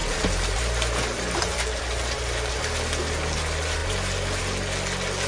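Steady sizzling of hot oil in a frying pan as frozen broccoli and cauliflower florets are tipped in on top of stir-fried chicken.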